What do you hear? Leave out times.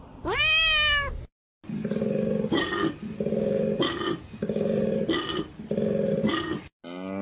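A string of short animal calls cut one after another. First a short call that rises and falls in pitch.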